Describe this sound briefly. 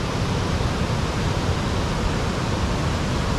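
Steady rushing of fast-flowing water from a mountain stream or waterfall, an even noise with no breaks.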